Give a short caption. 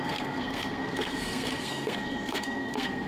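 Kitchen knife chopping glazed grilled eel on a wooden cutting board.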